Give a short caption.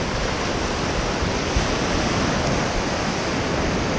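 Small surf breaking and washing up a sandy beach in a continuous surge, with wind buffeting the microphone in gusts.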